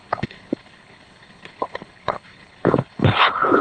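A handful of soft, separate clicks spaced irregularly, then, about three seconds in, a short low murmur with a faint steady tone that carries on to the end.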